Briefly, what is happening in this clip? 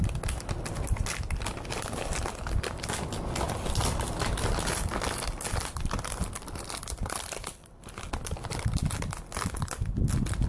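Foil-lined cracker packet crinkling and rustling as it is handled and torn open by hand.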